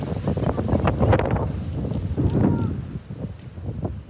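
Wind buffeting the microphone in irregular gusts, with indistinct voices in the background.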